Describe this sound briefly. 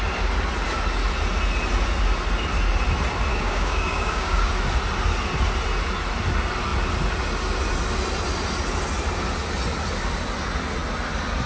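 Mixed freight train of container and tank-container wagons rolling past: a steady, continuous rumble of wheels on rail. A faint high squeal runs through it and slowly drops in pitch.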